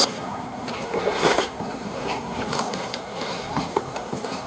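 Cold ramen noodles slurped at the very start, with a second shorter slurp about one and a half seconds in, the suction weak because much of the eater's tongue has been removed. Then soft chewing and the light clicks of chopsticks against the plate.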